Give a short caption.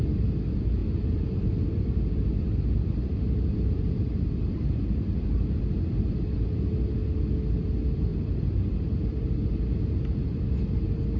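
Cabin noise inside an Airbus A320neo airliner on its landing approach: a loud, steady low rumble of airflow and engines.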